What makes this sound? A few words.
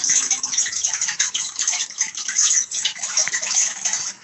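paper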